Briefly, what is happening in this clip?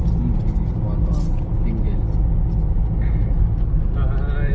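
A car alarm warbling.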